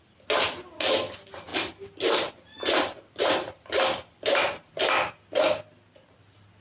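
Kitchen knife chopping crisp taro leaf stalks on a wooden cutting board. There are about ten even cuts at roughly two a second, and they stop about five and a half seconds in.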